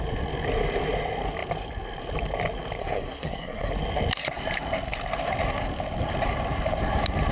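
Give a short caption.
Mountain bike riding fast over a dirt and leaf-covered singletrack, heard through a camera mounted on the bike: a steady rumble and rattle from the tyres and frame.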